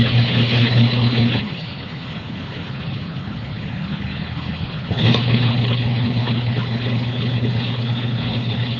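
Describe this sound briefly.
Washing machine's electric motor driving the wash pulsator through a V-belt.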